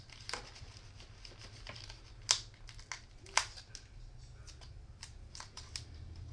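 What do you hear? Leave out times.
Scattered small clicks and light rustles of cardstock and foam tape being handled, as double-stacked foam tape squares are pressed onto the back of a paper bow, over a steady low hum.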